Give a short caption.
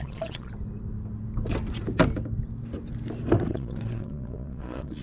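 Knocks, scrapes and light rattles of hands and fishing gear against a plastic fishing kayak, over a steady low rumble.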